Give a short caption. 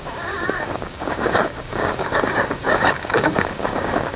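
Axial SCX10 RC rock crawler working over loose rock and dirt: irregular clicks, knocks and crunches of tyres and stones, with a wavering whine that rises and falls.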